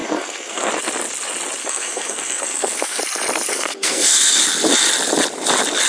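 Water from a garden hose spraying into a plastic water tub and a plastic bucket: a steady splashing that gets louder about four seconds in.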